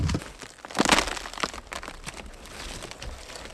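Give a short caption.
Dry dead branches snapping as they are broken by hand: a run of sharp cracks.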